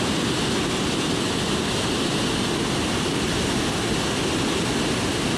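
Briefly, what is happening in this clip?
Water pouring over a wide river spillway dam: a loud, steady rush of falling and churning water.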